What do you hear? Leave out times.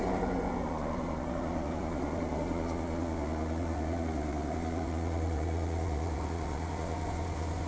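Ford Shelby GT350's 5.2-litre flat-plane-crank V8 running at a cold-start fast idle.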